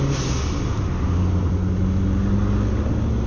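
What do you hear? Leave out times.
Toyota MR2's turbocharged 3S-GTE engine running under way, heard from inside the cabin with road noise, its pitch rising and falling.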